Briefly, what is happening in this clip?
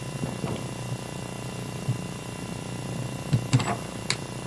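Steady low room hum in a meeting room, with a few light knocks and clicks.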